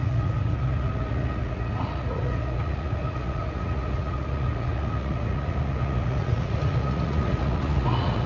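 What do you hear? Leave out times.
A steady low hum, with a few faint clicks and taps of small metal parts being handled.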